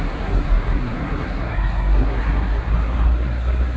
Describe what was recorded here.
Walking through the road, Traffic Sound, Motorcycle sound, Various shops voices, Binaural recordings, Zoom H4n + Soundman OKM II